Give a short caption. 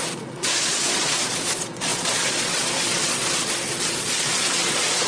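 Tissue paper crinkling and rustling as hands pull it aside inside a cardboard box.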